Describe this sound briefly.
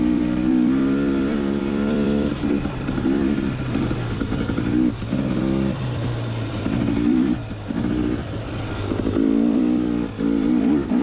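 KTM 250XC single-cylinder two-stroke dirt bike engine, close up, revving up and down again and again as the throttle is worked.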